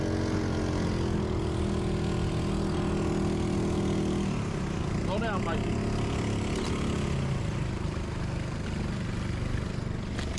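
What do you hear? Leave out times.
Boat motor running steadily with the boat under way.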